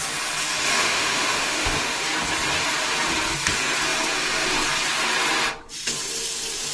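Water running from a newly installed pull-down kitchen faucet into a stainless-steel sink, partly through the spray head's spray setting: a steady rushing hiss that briefly drops out about five and a half seconds in.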